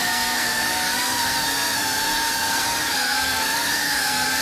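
FPV quadcopter's electric motors and propellers whining loudly at a steady throttle, the pitch wavering only slightly.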